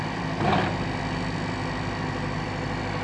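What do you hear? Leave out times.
Diesel engine of a JCB 3DX backhoe loader running steadily while it works.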